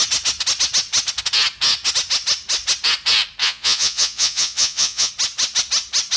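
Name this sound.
woodswallow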